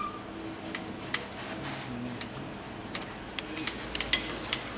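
Kitchen scissors and fingers clicking and clinking against a thin aluminium plate while cutting up boiled lamb's head meat: scattered sharp ticks, the sharpest a little over a second in, coming more often in the second half.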